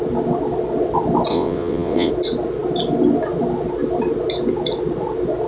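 Scattered light clicks and taps from handling a plastic mustard squeeze bottle, the sharpest about two and a half seconds in, over a faint steady hum.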